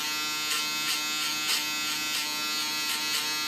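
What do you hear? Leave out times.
Andis foil shaver running with a steady electric buzz, worked in short strokes over the buzzed nape to blend out the clipper and shaver lines in a fade, each pass adding a faint scratch.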